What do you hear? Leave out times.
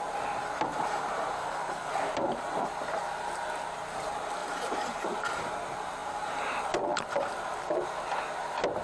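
The 13-horsepower petrol engine of a high-pressure drain jetter runs steadily.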